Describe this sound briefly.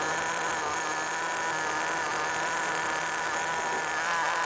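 Small two-stroke nitro glow engine of an HPI MT2 RC monster truck running at high revs, a steady high-pitched whine that wavers as the truck drives around.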